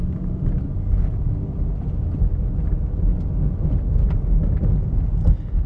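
Steady low rumble of a car's engine and road noise heard from inside the cabin while driving slowly, with a few faint clicks.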